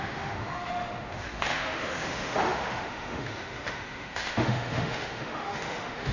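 Ice hockey play: four sharp knocks and thuds of puck and sticks against the boards and ice, over steady arena noise with some shouting.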